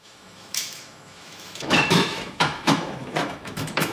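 A door being unlocked and opened: one click just under a second in, then a run of irregular clicks and knocks from about two seconds in.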